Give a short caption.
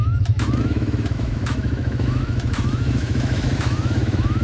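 ATV engine running under throttle.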